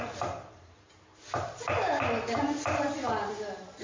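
Cleaver slicing vegetables on a wooden chopping board: quick knife strokes about three a second, with a pause of about a second near the start before the chopping resumes.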